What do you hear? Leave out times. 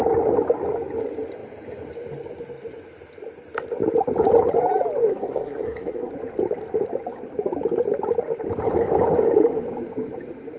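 Underwater, a scuba diver's regulator exhaust.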